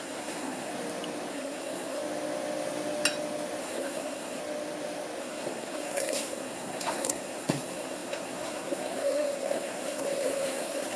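Spatula stirring thickening slime in a glass bowl, wet squishing, with a few sharp clicks as the spatula knocks the glass, about a third of the way in and twice more past the middle. A steady low hum runs underneath.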